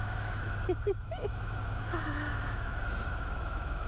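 Moto Guzzi V7 Stone's 853 cc air-cooled transverse V-twin running steadily under way, heard with road and wind noise.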